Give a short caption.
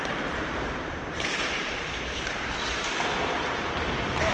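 Ice hockey play on a rink: a steady rush of skates on the ice.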